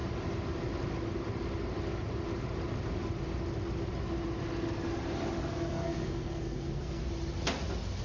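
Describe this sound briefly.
Motorcycle engine running at low speed as the bike rolls slowly along.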